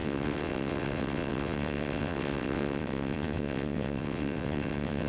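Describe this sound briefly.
Freight cars of a passing manifest train (tank cars, flat cars and a covered hopper) rolling by: a steady rumble of steel wheels on rail with scattered clacks over the joints and a faint, thin, high ringing tone.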